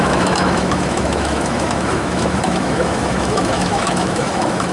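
Outdoor ambience of rain falling, with scattered drops ticking close by over a steady noise and a low, steady hum.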